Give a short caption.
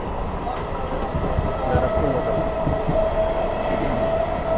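Indian Railways EMU local train running at speed, heard from on board: a continuous rumble and rattle of the wheels on the track.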